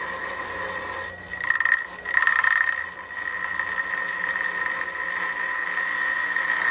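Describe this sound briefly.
A small metal part pressed against a spinning pedestal grinder, giving a steady high-pitched ringing squeal of metal on the wheel.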